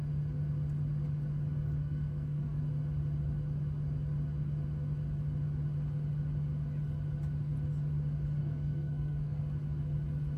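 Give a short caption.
Jet airliner's engines running at taxi power, heard inside the passenger cabin: a steady low drone with a strong constant hum.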